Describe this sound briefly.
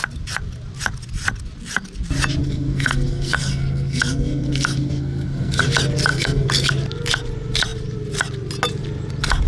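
Cleaver chopping vegetables on a wooden cutting board: runs of quick, sharp knife strikes, with slower single cuts in between.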